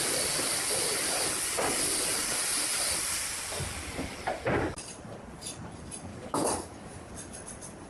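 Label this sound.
wood knocks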